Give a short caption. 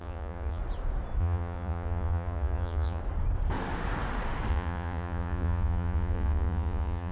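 Outdoor ambience.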